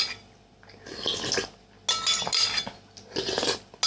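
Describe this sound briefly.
A metal spoon clinking against a ceramic soup bowl.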